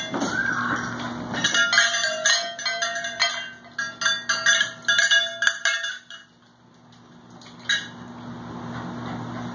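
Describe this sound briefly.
Puppies eating kibble from stainless steel bowls: a busy run of metallic clinks and rattles, with a bowl ringing briefly now and then.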